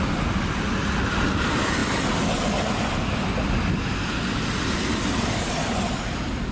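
Steady outdoor city noise: a continuous roar of road traffic, starting suddenly just after the start.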